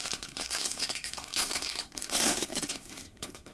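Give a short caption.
A 2019 Topps Update baseball-card pack being torn open.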